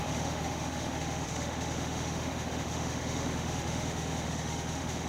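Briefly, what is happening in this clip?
1970 VW Beetle's air-cooled flat-four engine idling steadily.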